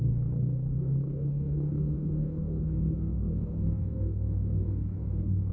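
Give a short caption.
Yamaha MT-07's 689 cc parallel-twin engine under way, heard from the rider's seat.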